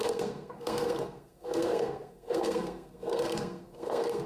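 The planer-thicknesser's feed drive (roller chain, sprockets and plastic gear) spun by a cordless screwdriver, whirring and rattling in surges a little over once a second. It does not sound normal: the owner finds the plastic gear sitting crooked and wobbling, rubbing on the shaft and about to block.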